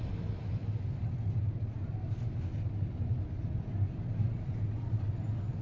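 River passenger boat's engine running with a steady low rumble.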